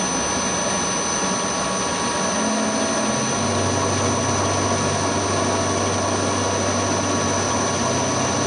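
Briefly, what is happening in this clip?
Milling machine spindle running an end mill across steel blocks in a light facing skim cut: a steady high motor whine with cutting noise.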